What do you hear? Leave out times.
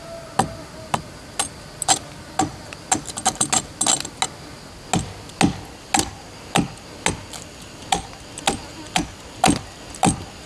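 A blade chopping into the wood of a charred pine trunk.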